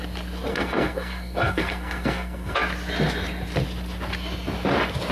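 Pokémon trading cards being handled: a scattering of light clicks, taps and rustles as the cards are shuffled and squared into a stack.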